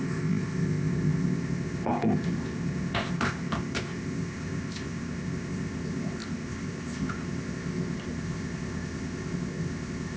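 Kitchen cookware being handled over a steady low hum. There is one sharp knock about one and a half seconds in, then a quick cluster of clicks and clinks a second later, as a lid and utensils meet the cooking robot's bowl and the countertop.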